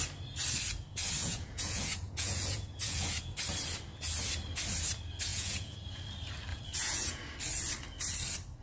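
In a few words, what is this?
spray can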